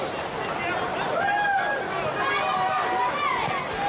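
Indistinct voices at a rugby league ground, one raised voice carrying over a steady background of stadium crowd noise.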